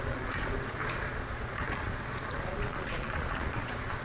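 Computer keyboard keys pressed one at a time: faint, slow, irregular keystrokes with gaps between them.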